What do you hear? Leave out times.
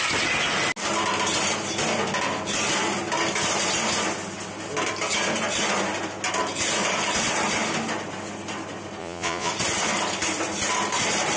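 Candlenut shell-cracking machine running with a steady motor hum.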